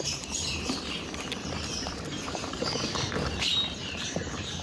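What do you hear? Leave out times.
A crowded crate of hill prinias chirping constantly with many short, quick, high calls, mixed with scattered fluttering and scrabbling clicks.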